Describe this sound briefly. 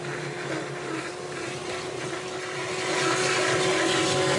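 Hydrovac truck's vacuum sucking water-and-soil slurry up the dig tube from the hole.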